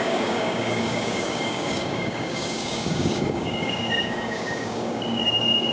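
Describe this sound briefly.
JR West 321 series electric train arriving.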